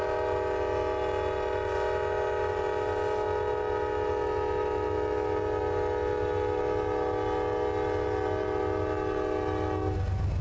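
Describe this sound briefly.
Nathan K5LA five-chime air horn on a Norfolk Southern GE C44-9W locomotive sounding four blasts: three short blasts.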